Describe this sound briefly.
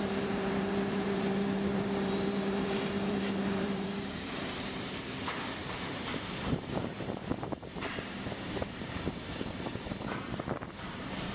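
Hand-held cutting torch hissing steadily as it cuts through a ship's steel hull plate.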